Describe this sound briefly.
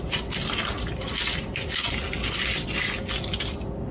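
Dry papery skin being peeled off a yellow onion.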